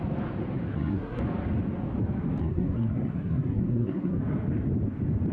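Boeing 737's jet engines at takeoff power as it climbs away after takeoff: a loud, steady low rumble.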